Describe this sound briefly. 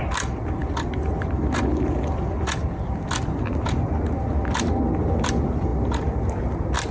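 Hand pruning shears snipping through laceleaf Japanese maple branches: about a dozen sharp snips at irregular intervals.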